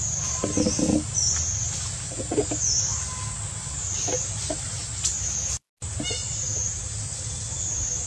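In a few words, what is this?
insects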